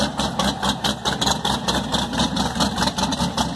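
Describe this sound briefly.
Boss Hoss motorcycle's car-derived engine idling, the exhaust pulsing rapidly and evenly at a steady level.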